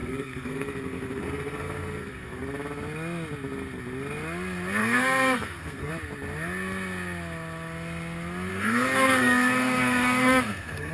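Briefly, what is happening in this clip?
Polaris Pro RMK snowmobile's two-stroke twin engine heard from on board, its revs rising and falling as the throttle is worked through deep powder.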